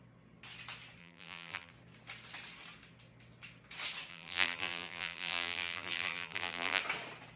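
Irregular rustling and crinkling from clothes being handled and bodily movement, starting about half a second in and busiest in the middle, over a faint steady low electrical hum.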